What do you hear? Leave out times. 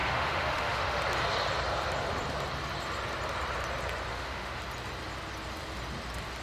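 Lockheed C-130H Hercules' four Allison T56 turboprops at takeoff power: a loud steady propeller roar with a low hum underneath, fading gradually as the aircraft rolls away down the runway.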